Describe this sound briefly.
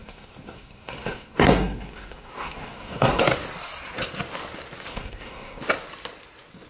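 Cardboard shipping box being opened by hand: packing tape ripped away in a few sharp tears.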